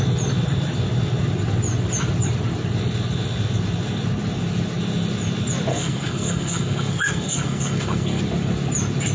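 Steady low hum with a dog, likely a puppy, whimpering and yipping in short high-pitched calls, repeated many times.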